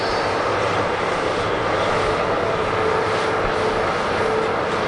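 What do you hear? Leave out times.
Hitachi Zaxis 350H excavator's diesel engine working under load, with a whine from the hydraulic pumps that fades and comes back as the boom and bucket move.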